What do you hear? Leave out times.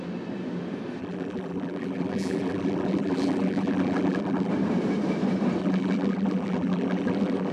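Cars of a Union Pacific manifest freight train rolling past.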